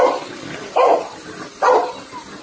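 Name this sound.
dog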